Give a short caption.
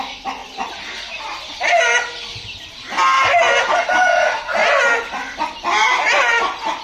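A flock of young Kadaknath chickens clucking and calling.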